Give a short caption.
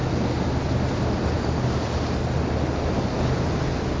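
Surf and choppy water washing against the jetty, with wind buffeting the microphone. Under it runs a steady low drone of powerboat engines running at speed.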